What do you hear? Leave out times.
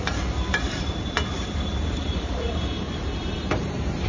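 Flat metal spatula scraping and clicking against a large iron griddle as egg gravy is scooped off onto a plate: a handful of sharp clicks over a steady low rumble.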